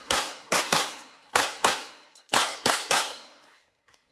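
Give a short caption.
A CZ Shadow 2 9mm pistol fired in a fast competition string.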